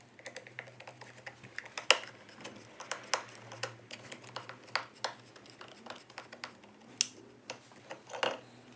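Hand screwdriver driving small screws into the lid of a 3D-printed plastic box: irregular sharp clicks and scrapes of the steel tip and screws on plastic, with the parts being handled. The sharpest click comes about two seconds in.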